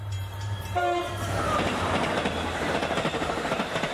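Passenger train running, heard from inside a carriage: a brief horn note about a second in, then the wheels clattering over the rails and the carriages rattling, louder and steady.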